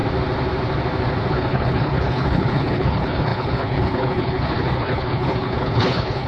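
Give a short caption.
Mercedes-Benz Actros truck's diesel engine idling steadily, heard from inside the cab.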